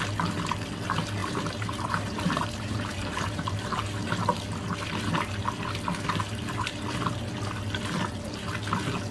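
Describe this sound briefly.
Brastemp Luxo Linea Venezia 4 kg washing machine with water running and splashing in its tub over a steady low hum.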